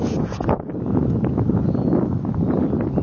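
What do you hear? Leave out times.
Footsteps walking across a lawn and into dry leaves and undergrowth: irregular steps with rustling and brushing, heavy on the low end.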